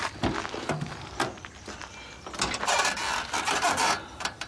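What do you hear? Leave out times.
Metal clunks and rattles as the swing-away rear carrier and the rear door of a Toyota Troopcarrier are opened.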